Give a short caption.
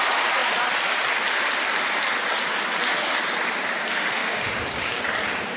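A table tennis rally.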